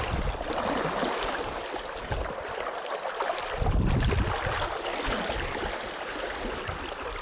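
Shallow river water rushing steadily over a stony bed, with a louder low rumble about three and a half seconds in.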